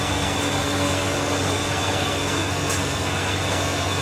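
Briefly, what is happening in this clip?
An engine idling steadily with an even low hum and a faint high whine.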